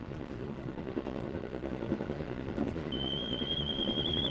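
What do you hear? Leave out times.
A JR West Yamatoji Rapid Service train running, a steady rumble of wheels on the track.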